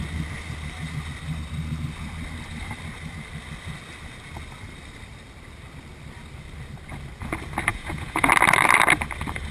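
Jeep's engine running low and steady as it works through a water-filled mud hole, with a short, loud burst of splashing and churning about eight and a half seconds in.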